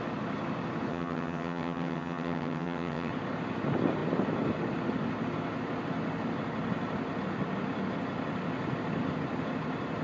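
EWS Class 66 diesel locomotive 66077's EMD two-stroke V12 engine running steadily while shunting at low speed. Its sound swells briefly louder about three and a half seconds in.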